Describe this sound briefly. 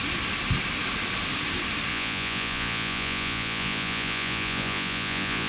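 Steady hiss and hum of a PET sheet extrusion line running.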